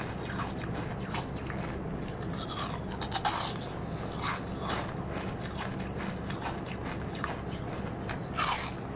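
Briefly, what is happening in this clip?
Close-up biting and crunching of a translucent green moulded food, a steady crackling chew with a few sharper bites standing out.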